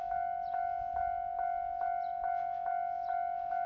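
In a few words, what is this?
level crossing bell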